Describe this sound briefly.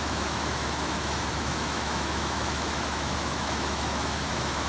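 Steady rush of the South Fork Snoqualmie River's white-water rapids pouring over rocks, the river running high in flood after heavy rain.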